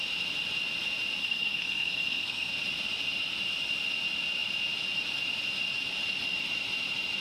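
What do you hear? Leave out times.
The General Electric TF34 turbofan engines of A-10 Thunderbolt II jets running, with a steady high whine over the jet noise.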